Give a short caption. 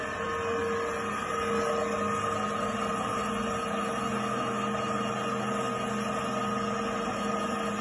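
Trennjaeger Teba 310 metal-cutting band saw running, its motor and blade drive giving a steady hum.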